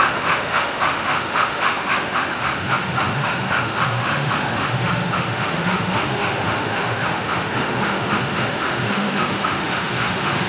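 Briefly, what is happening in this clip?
Model trains running on a layout: a steady hiss of motors and wheels on track.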